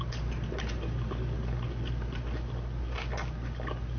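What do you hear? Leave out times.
Close-miked chewing and lip-smacking of a mouthful of stromboli, with short wet clicks and smacks scattered through.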